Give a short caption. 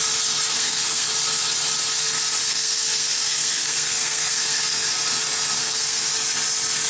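Wood lathe running steadily, its motor giving a constant hum and whine, with a high hiss from the spinning wooden acorn box being worked by hand and turning gouge.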